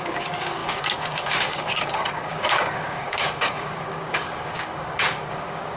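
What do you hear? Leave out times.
Scattered light clicks and taps of plastic and metal as an opened PS5's black plastic frame and metal shield are handled and pried at by hand.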